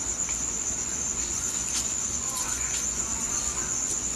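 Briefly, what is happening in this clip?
Crickets trilling steadily at one high pitch.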